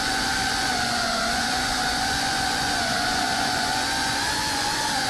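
FPV drone's brushless motors and propellers whining steadily, heard from the onboard camera. The pitch wavers with the throttle, then dips near the end and climbs again.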